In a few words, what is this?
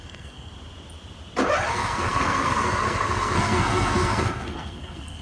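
lawnmower starter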